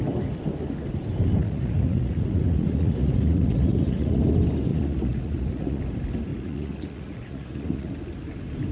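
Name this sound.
thunderstorm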